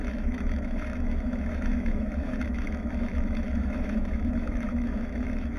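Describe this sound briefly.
Wind rumbling on the microphone and the road noise of a bicycle being ridden.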